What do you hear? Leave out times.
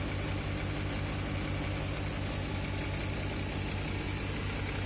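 New Holland tractor's diesel engine running at a steady speed, powering a multi-crop thresher.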